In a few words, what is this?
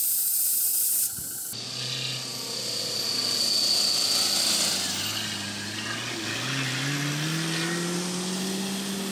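SUV engine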